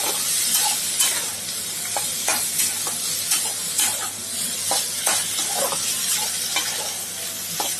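Diced ridge gourd, tomato and onion sizzling in oil in a kadai while being stirred. A spatula scrapes and knocks against the pan in short irregular clicks over the steady frying hiss.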